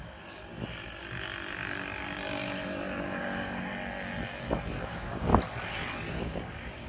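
A motor vehicle's engine going past, a steady hum with a slowly shifting pitch that builds about a second in and fades after the middle. Two sharp clicks come near the middle, the second the loudest sound here.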